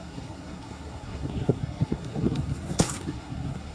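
A football is kicked with a sharp smack about three seconds in, after a series of soft, quick thuds from running steps on grass. There is wind on the microphone throughout, with a faint steady hum.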